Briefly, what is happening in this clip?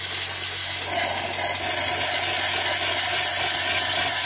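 Vaporella steam cleaner jetting steam onto an engine, a steady hiss.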